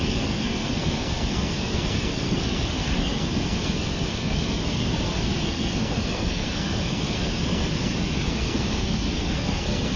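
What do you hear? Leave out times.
Steady rushing noise of water flowing through a concrete weir, with faint short chirps now and then.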